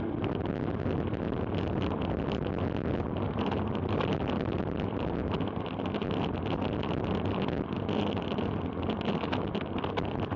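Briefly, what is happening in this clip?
Wind rushing over an action camera's microphone while riding a road bike at race speed: a loud, steady rush, with many small clicks and ticks throughout.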